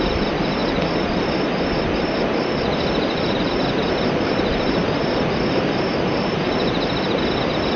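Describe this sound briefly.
Steady rushing of a mountain stream's current, an even hiss that runs on without a break.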